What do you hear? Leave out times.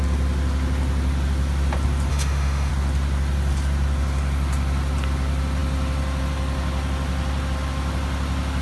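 Mercedes-AMG G65's V12 engine idling as a steady low hum.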